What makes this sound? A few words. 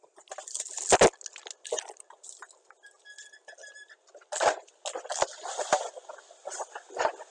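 fire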